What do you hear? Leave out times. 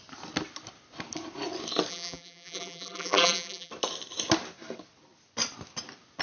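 Handling clatter on a cluttered workbench: a string of separate clicks, knocks and light clinks of small tools and parts being moved.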